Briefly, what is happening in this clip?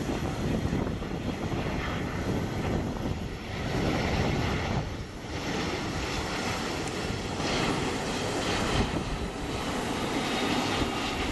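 Boeing 757-200 twin jet engines: a steady, loud jet rumble with a faint whine as the airliner comes in on approach and lands, carrying on through the landing roll.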